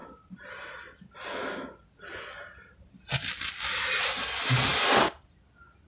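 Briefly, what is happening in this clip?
A man breathing hard and forcefully through a set of barbell back squats.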